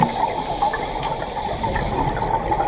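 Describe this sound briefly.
Underwater sound of scuba breathing.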